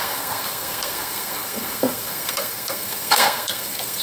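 Hand tools clicking and knocking against plastic and metal engine-bay parts: about six short, irregular clicks, the loudest about three and a half seconds in.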